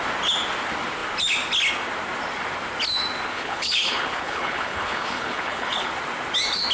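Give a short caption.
Javan myna (jalak kebo) giving short, sharp calls in scattered bursts.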